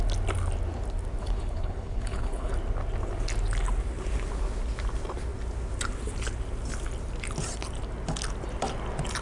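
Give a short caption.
Close-miked chewing and wet mouth sounds of a person eating rice and curry by hand, with fingers squishing rice against a steel plate.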